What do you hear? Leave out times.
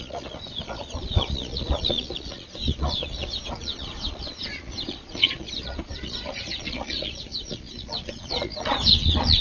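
A flock of chickens clucking and pecking feed off a sack spread on the ground: a steady stream of small taps under a run of short high calls.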